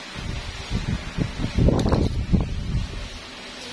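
Irregular rustling and soft low bumps close to the microphone, like handling noise, with one sharp click about two seconds in.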